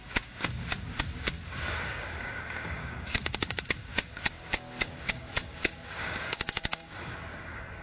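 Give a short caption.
Machine gun firing from an armoured vehicle.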